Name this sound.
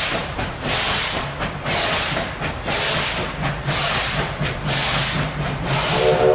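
steam locomotive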